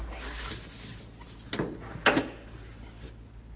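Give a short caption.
Clicks and clunks of a car's bonnet being released and opened and of its battery terminal connector being handled, over a steady low hum.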